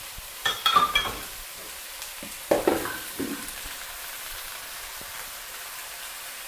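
Pak choi sizzling steadily as it stir-fries in a wok, the last of its cooking water boiling off, with a metal spatula scraping and clinking against the wok about half a second in and again around two and a half seconds in.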